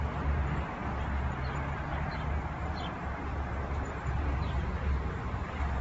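Open-air ambience: a steady low rumble, with a small bird's short falling chirp repeating roughly once a second.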